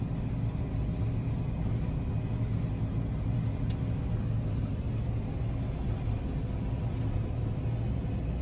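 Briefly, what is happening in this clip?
Combine harvester running steadily while harvesting soybeans: a constant low engine drone with a faint steady whine above it.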